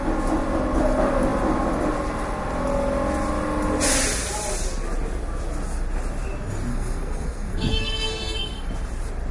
via Calderai, Palermo (romanlux)
Via Calderai è la via dei fabbri e dei pentolai a Palermo. (EDIROL R-09HR)
SIC, Italia